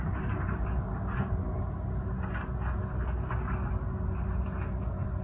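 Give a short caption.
Steady engine drone over a low rumble, with faint short calls scattered through it.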